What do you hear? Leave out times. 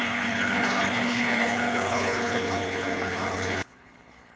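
Engine and propeller of a Star Flight TX-1000 ultralight airplane, heard from the ground in three spliced runs.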